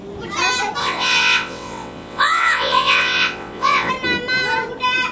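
Several young children talking and calling out over one another in high voices during pretend play, loudest about two and a half seconds in.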